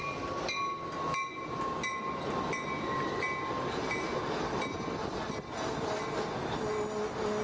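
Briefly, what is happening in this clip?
Metra push-pull commuter train arriving.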